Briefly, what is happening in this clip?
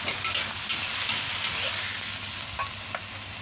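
Diced chicken thigh hitting a hot oiled wok and sizzling, the sizzle starting all at once.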